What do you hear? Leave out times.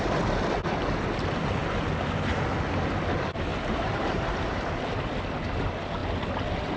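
Small sea waves lapping and splashing against a rock breakwater, a steady wash of water noise, with wind buffeting the microphone.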